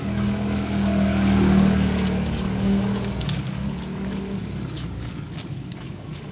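A motor vehicle passing close by: its engine drone swells over the first two seconds, then fades away by about four and a half seconds in.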